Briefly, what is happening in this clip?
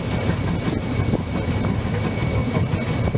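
Narrow-gauge steam locomotive 99 1781-6 running, with a steady rumble.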